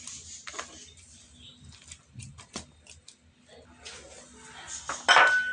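Hands kneading soft, still-loose dough in a glass bowl: quiet handling noise with scattered light taps against the glass. Near the end comes a louder clink of a dish against the bowl that rings briefly.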